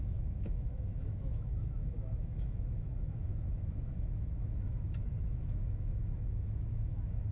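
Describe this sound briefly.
Steady low rumble of a high-speed train running at speed, heard from inside the passenger cabin.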